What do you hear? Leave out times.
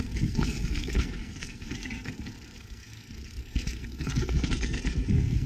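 YT Capra mountain bike rolling fast down a rough, rooty dirt trail: a low rumble of tyres over dirt and roots, with sharp clattering knocks from impacts. The rumble swells and eases in waves.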